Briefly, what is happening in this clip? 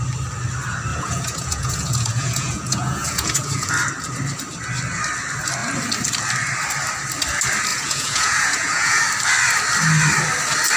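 Hands being lathered with bar soap and rinsed with water poured from a plastic jug, splashing onto concrete. Crows caw repeatedly throughout.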